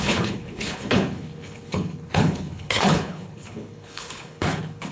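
Screwdriver prying at the metal clips of a small mains power transformer as they are worked loose: a series of sharp, irregular clicks and knocks of metal on metal, about one a second.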